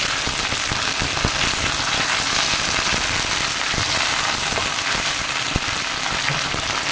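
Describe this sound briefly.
Canned sardines in tomato sauce with onions and garlic sizzling in oil in a wok.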